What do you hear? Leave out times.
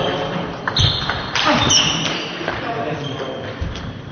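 Table tennis balls clicking off bats and tables in a sports hall: sharp ticks at irregular intervals, over people's voices.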